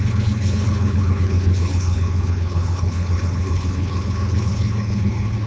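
GE ES44AC diesel locomotive, working as a mid-train distributed power unit in a freight train, passing close by with its GEVO-12 engine running in a steady low drone. The drone is loudest as the unit goes by and eases a little near the end.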